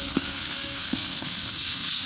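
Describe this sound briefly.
Pressure washer wand blasting a jet of water onto a concrete slab: a steady hiss of spray over a steady hum, washing the grinding slurry off the ground surface.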